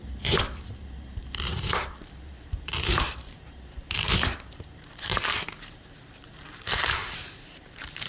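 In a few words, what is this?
knife chopping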